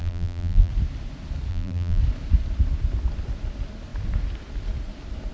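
Wind buffeting the microphone: an uneven, gusty low rumble with no other distinct sound.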